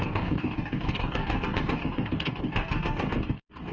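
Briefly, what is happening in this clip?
Stationary single-cylinder "Peter" diesel engine driving a tubewell pump, hand-cranked and catching.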